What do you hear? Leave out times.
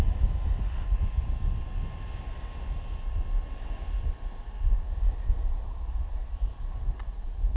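Wind rumbling on the microphone.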